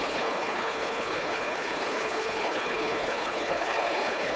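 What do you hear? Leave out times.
Steady whir of computer cooling fans from running crypto-mining rigs and a server power supply, with a faint steady hum of a few tones.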